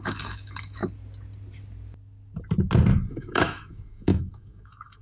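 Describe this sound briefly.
Scattered soft clicks and knocks of kitchen handling, with dull thumps as cooked rice is scooped from a rice cooker's inner pot with a plastic paddle.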